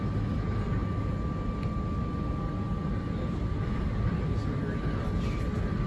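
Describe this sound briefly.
SEPTA electric commuter train running at speed, heard from the cab.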